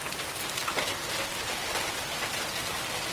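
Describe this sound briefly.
Hail and heavy rain falling: a steady hiss of rain with many sharp clicks of hailstones striking the concrete sidewalk and the ground around it.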